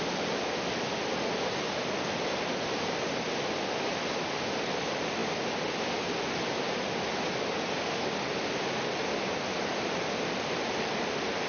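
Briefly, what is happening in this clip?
Whakapapa River in flood, its brown floodwater rushing through rocky rapids: a loud, steady, unbroken rush of turbulent water.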